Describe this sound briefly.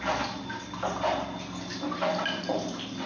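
Siemens front-loading washing machine in its wash cycle: the drum motor hums as the drum tumbles wet laundry with sloshing and splashing.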